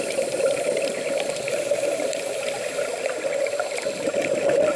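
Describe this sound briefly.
Underwater sound of a scuba diver's regulator breathing.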